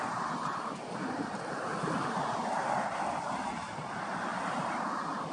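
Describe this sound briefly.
Boeing 737 Classic's CFM56 jet engines running steadily as the airliner taxis onto the runway, a continuous whooshing hum that rises and falls.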